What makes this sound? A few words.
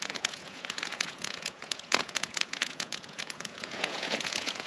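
breaking branches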